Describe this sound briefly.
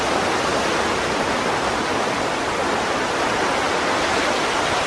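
Ocean surf.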